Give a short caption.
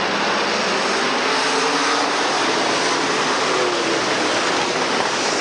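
A field of dirt late model race cars under racing power on a dirt oval: several V8 engines at once, their pitches rising and falling as the cars accelerate, lift and pass by. The sound is loud and continuous throughout.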